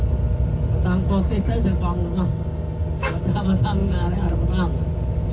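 Steady low rumble of a coach bus's engine and road noise, heard from inside the passenger cabin, with a person's voice talking over it.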